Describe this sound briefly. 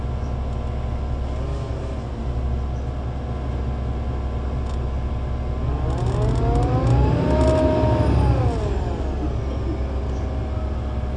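A Solaris Urbino 18 IV articulated bus's 240 kW DAF diesel engine and Voith Diwa 6 automatic gearbox running over a steady low rumble.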